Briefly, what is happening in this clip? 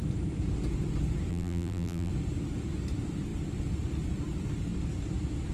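Cabin noise of a Boeing 777-300ER rolling out on the runway after landing: a steady low rumble of its GE90 engines and the wheels on the concrete, fading gradually as the airliner slows.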